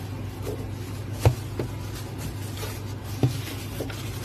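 Wooden rolling pin rolling out bread dough on a silicone baking mat: soft rubbing and scuffing, with a light knock about one and a half seconds in and another near three and a half seconds, over a steady low hum.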